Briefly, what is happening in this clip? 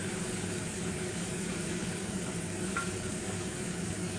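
Onion-tomato masala paste sizzling in mustard oil in an aluminium pot while a spatula stirs and scrapes it, a steady hiss over a low hum. This is the kosha stage, where the spice paste is fried down with turmeric over a lowered gas flame.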